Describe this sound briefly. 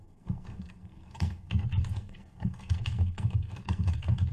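Typing on a computer keyboard.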